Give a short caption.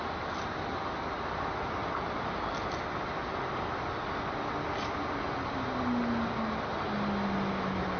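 Narrow-gauge steam locomotives standing in steam: a steady hiss and rumble.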